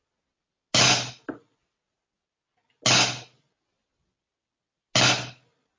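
Drumsticks striking a practice pad, playing a snare drum part: sharp single hits about two seconds apart, each ringing out briefly. A faint tap comes at the start, and a softer tap follows just after the first loud hit.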